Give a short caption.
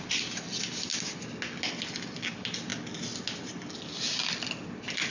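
Paper stick packets of instant espresso powder crinkling and tearing open one after another as the powder is shaken into a small ceramic dish, with light clicks.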